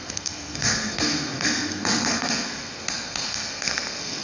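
A run of sharp taps and clicks, about a dozen at irregular intervals, the loudest about half a second in, some with a short ring after them.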